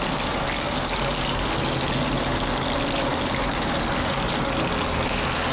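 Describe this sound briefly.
Beef chuck roast searing in smoking-hot vegetable oil in a cast iron Dutch oven: a loud, steady sizzle.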